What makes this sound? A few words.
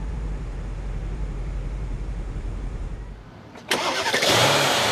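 car engine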